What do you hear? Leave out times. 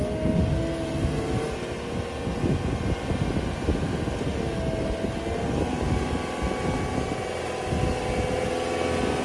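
Caterpillar 906M compact wheel loader's diesel engine running as the machine drives and works its loader arm.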